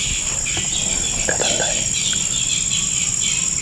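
Insects, crickets among them, chirping steadily: a constant high-pitched drone with a repeating, pulsing chirp just below it.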